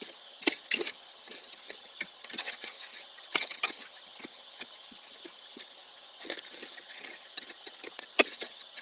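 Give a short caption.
Chopping bamboo with a blade.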